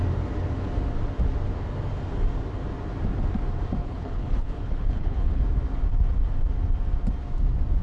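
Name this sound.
wind noise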